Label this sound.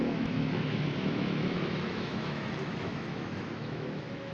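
vehicle engine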